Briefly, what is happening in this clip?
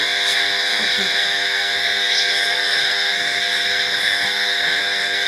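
A steady background hum made of several level tones under a high-pitched drone.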